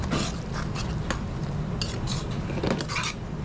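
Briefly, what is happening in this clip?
Kitchen work: frequent clinks and knocks of metal utensils against pans and dishes over a steady low hum.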